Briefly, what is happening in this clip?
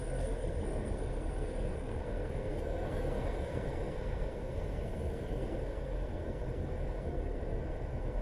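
Car driving on city roads: steady road noise from tyres and engine, with no break.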